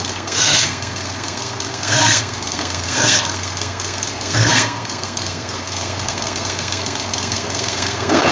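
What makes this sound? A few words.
file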